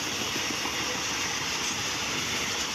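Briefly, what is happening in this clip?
Container flatcars of a freight train rolling past close by at speed: a loud, steady rumble and rattle of steel wheels on the rails.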